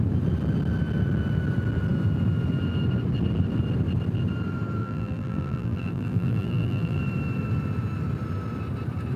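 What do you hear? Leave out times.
Energica electric motorcycle's motor whining under heavy wind and road rush.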